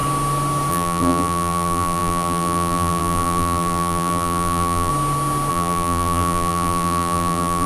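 Steady background hum with a thin, constant high tone over faint hiss. There is no distinct event.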